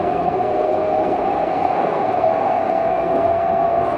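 Luas light-rail tram running along its track: a steady rumble with a whine that rises slowly in pitch.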